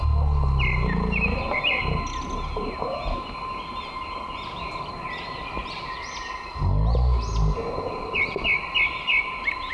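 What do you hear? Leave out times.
Birds chirping in the trees in short quick runs of notes, over a steady thin high tone.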